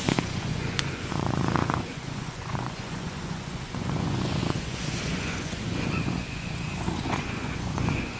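Domestic cat purring softly, the low rumble swelling and easing with each breath about every second and a half.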